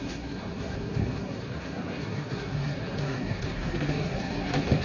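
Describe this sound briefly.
City street ambience: a steady low rumble of road traffic that grows louder as the junction comes near.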